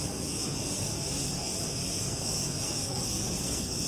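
Steady high-pitched chorus of insects, pulsing a few times a second.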